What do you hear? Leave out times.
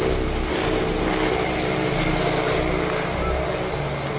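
Steady outdoor background noise: a low rumble that swells and fades under a hiss.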